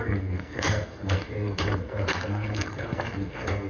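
A person chewing a mouthful of French dip sandwich, with short wet smacks about twice a second over a low steady hum.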